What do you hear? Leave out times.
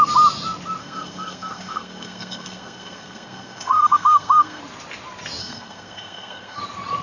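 Zebra dove (perkutut) singing: phrases of rapid, repeated cooing notes, with single quieter notes between.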